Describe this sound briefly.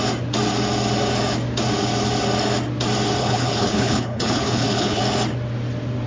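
A self-checkout's thermal receipt printer feeds out a long receipt with a steady mechanical whir.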